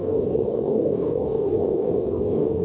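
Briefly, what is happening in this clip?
Heavy rain pouring down, a steady, dull rush of noise without let-up.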